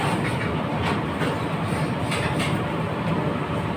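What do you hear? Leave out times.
Steady roar of commercial kitchen machinery, such as exhaust hoods and burners, with scattered clinks and clatters of metal utensils.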